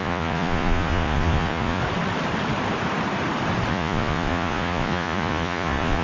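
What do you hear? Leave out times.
Steady rush of running creek water.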